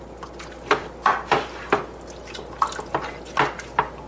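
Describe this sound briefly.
A spoon stirring thick, wet buffalo chicken dip of shredded chicken, cream cheese and hot sauce in a slow cooker crock. Irregular wet squelches and clicks of the spoon against the pot.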